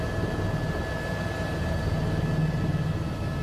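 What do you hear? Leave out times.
Helicopter in flight, heard from inside the cabin: steady engine and rotor noise with a thin, high steady whine over it.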